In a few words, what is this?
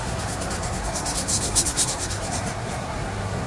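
face rubbing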